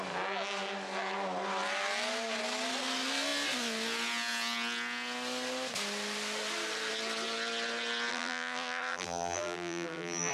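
Race car engine accelerating hard, its pitch climbing and then dropping at gear changes about three and a half and five and a half seconds in. In the last couple of seconds a second race car arrives, its engine note falling in pitch.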